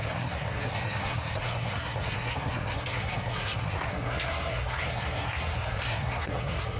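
Steady machine hum under a constant hiss, with scattered light clicks.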